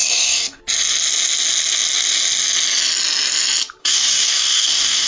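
Aerosol can of shaving foam spraying in three bursts, a short one, a long one of about three seconds, then a medium one, each starting and stopping sharply.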